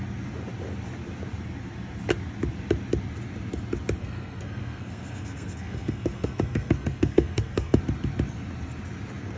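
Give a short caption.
Hands patting and pressing soft wheat-and-bottle-gourd dough flat on a wooden cutting board: a couple of single sharp taps.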